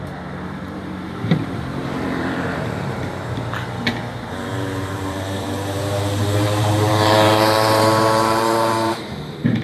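An engine running, its pitch rising slowly as it grows louder over about five seconds, then cutting off suddenly near the end. Sharp knocks about one and a half seconds in and about four seconds in.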